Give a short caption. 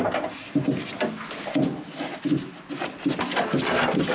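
Irregular clicks, knocks and rubbing from gloved hands working inside a gas furnace's burner compartment, handling wires and sheet-metal parts as the hot-surface igniter is fitted back in place.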